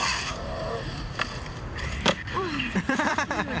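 Skateboard rolling on concrete, with two sharp clacks of the board about a second and a half and two and a quarter seconds in.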